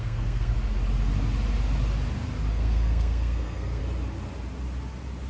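A motor vehicle's engine running close by, a steady low rumble that swells about two and a half seconds in.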